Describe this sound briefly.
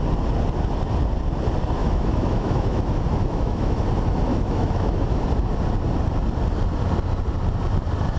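Dual-sport motorcycle's single-cylinder engine running steadily at cruising speed on a dirt road, heard from on the bike, with wind rushing over the microphone.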